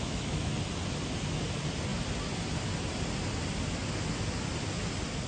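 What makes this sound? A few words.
ambient noise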